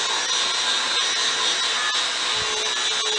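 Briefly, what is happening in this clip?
Handheld power tool spinning a sanding disc against a bike's metal rim, stripping off its black coating.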